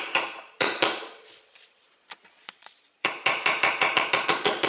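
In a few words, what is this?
hammer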